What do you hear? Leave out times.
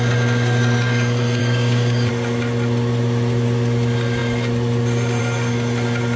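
Bandsaw motor running steadily while the blade cuts a block of dyed, stabilized curly birch for the knife's handle scales.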